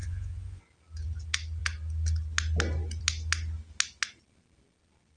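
Small plastic buttons on a wrist-watch FPV monitor being pressed, giving about a dozen sharp, irregularly spaced clicks. A low steady hum sits underneath and stops about three and a half seconds in.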